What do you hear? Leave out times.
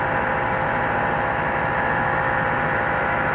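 Diesel-engined mobile rice huller running steadily while milling rice, the engine and the huller's works making one continuous mechanical din with a steady whine on top.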